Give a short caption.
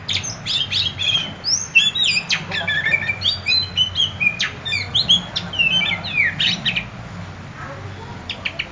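Songbirds chirping and calling, many quick high chirps, slurred whistles and a rapid trill following one another throughout.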